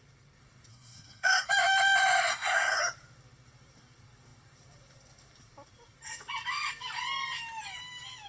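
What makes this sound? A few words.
rooster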